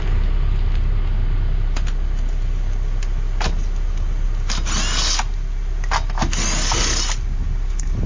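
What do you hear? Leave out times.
Metal clinks, knocks and scraping of a lug wrench and lug nuts as a car wheel is loosened and pulled off its hub, with several longer scraping stretches, over a steady low rumble.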